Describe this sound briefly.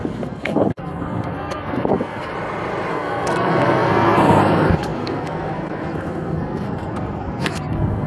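Wind buffeting the microphone on an open airport ramp, coming in irregular gusts with scattered handling knocks.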